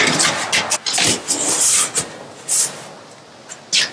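Sheets of cardboard rustling, sliding and tapping as they are pushed into place in a window sill opening: a run of short scrapes and knocks, then quieter, with one short scrape near the end.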